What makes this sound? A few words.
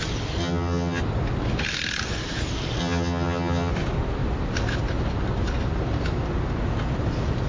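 vehicle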